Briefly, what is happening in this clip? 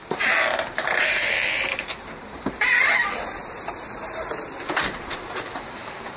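Movement and handling noises: rustling and shuffling footsteps.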